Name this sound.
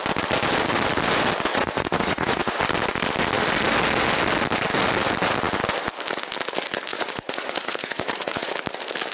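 firecrackers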